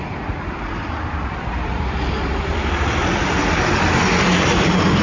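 A car passing on the road, its noise growing louder over several seconds to a peak near the end and then easing off.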